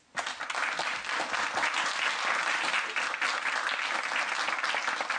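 Audience applauding after a solo guitar piece. The clapping breaks out suddenly about half a second in and holds steady and full.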